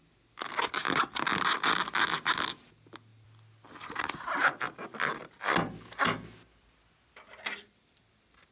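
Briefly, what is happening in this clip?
A latex balloon filled with glitter glue being handled and squeezed over a glass bowl.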